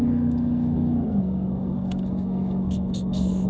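Dodge Challenger SRT Demon's supercharged V8 heard from inside the cabin while driving: a steady drone that steps down in pitch about a second in and again at the very end as the engine speed drops. Faint ticks and rustles come in the second half.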